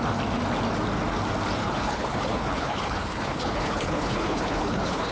The river, cars passing by, a train.
Tech Note : Sony PCM-M10 internal microphones.
France métropolitaine, France, 22 July, ~17:00